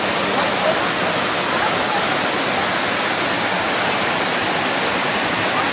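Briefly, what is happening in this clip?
Steady rush of a two-tiered waterfall cascading over rock ledges into a pool.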